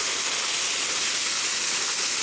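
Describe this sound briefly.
Garden hose spray nozzle hissing as its jet of water hits the plastic mesh filter of a window air conditioner, rinsing the dust out of it. The spray eases off briefly a few times, and a few soft low thumps come through.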